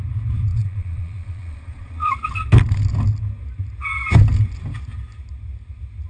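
Two short, high horn beeps about two seconds apart, each followed at once by a sharp knock, over a steady low rumble from the moving vehicle carrying the camera.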